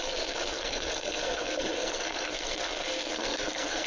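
Hot oil in a countertop deep fryer bubbling and sizzling steadily around chunks of venison backstrap in the fry basket, with many small pops and crackles.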